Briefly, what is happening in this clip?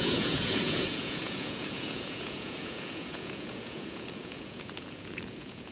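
Heavy ocean surf on a concrete tetrapod breakwater.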